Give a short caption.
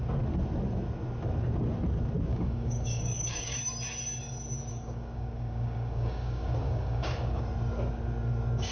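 Jōmō Electric Railway 700-series electric train (former Keio 3000 series) heard from inside the car, running on the rails with its motor whine falling steadily in pitch as it slows. After the whine fades it settles to a steady low hum.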